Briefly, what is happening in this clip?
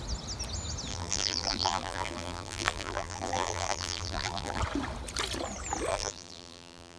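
Canoe paddling on calm water: paddle strokes with water pouring and trickling off the blade.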